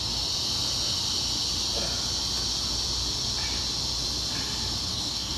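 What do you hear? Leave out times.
Cicadas droning.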